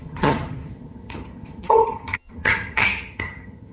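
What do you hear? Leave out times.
Scattered knocks, taps and a brief clink of items being handled at an open refrigerator as a can of whipped cream is taken out.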